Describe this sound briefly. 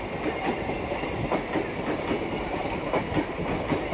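Express passenger train's coaches passing at high speed right beside the platform: a continuous rumble with rapid clattering of wheels over rail joints.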